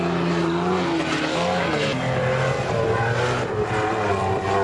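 A 4x4 SUV's engine revving hard under load as it drives across a sand dune, its note rising and falling, with the tyres churning and spraying sand.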